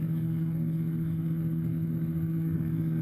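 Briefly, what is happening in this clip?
Tow boat's engine running at a steady speed, a constant low drone that does not change, with the rush of the churning wake behind the stern.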